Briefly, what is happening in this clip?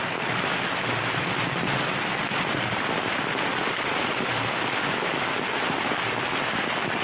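Heavy rain falling steadily on bamboo foliage and dry leaf litter, a dense hiss full of small ticks from individual drops.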